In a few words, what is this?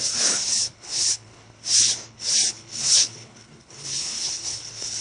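scuffing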